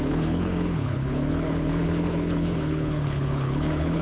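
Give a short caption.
Kawasaki four-wheeler's engine running under way, its pitch climbing and dropping again and again as the rider opens and eases the throttle.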